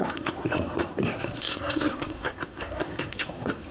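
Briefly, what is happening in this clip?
A person chewing and crunching food.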